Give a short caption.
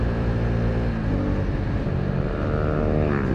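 Suzuki Gixxer 250's single-cylinder engine pulling under load while riding, its pitch climbing and dropping back sharply at each upshift, several times over.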